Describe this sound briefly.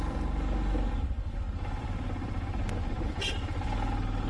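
Royal Enfield Himalayan's 411 cc single-cylinder engine running steadily as the motorcycle pulls away at low speed, heard from the rider's seat.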